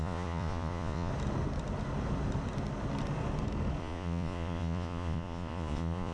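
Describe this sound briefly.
Motorcycle on the move, its engine running under heavy wind noise on the camera's microphone, with a few brief knocks.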